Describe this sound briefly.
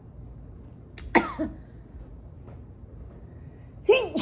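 A woman coughing in four short fits.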